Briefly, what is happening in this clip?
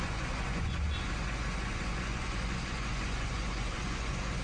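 Turbo-diesel truck engine idling steadily, heard from inside the cab while stopped.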